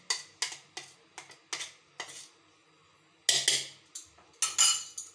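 Steel spoon scraping and knocking against the inside of a stainless-steel mixer-grinder jar as it stirs thick ground moong dal paste. It is a run of short metallic scrapes and clinks, with two louder clanks about three and a half and four and a half seconds in.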